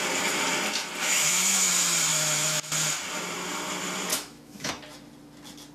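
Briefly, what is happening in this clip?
Countertop blender chopping walnuts, its motor pitch gliding up and down as the speed dial is turned.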